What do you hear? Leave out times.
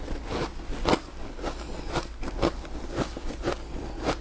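Close-up chewing and crunching of a mouthful of shaved ice, a steady stream of crisp, irregular crunches.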